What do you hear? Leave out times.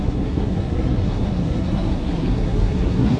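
Suzuki Bandit motorcycle riding at road speed: engine and wind rush over the bike-mounted microphone.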